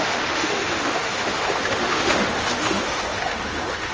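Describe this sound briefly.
Sea waves washing against a rocky shore: a steady rushing surf that swells and eases in several surges.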